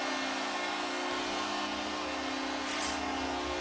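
Arena horn sounding one long steady chord over arena crowd noise.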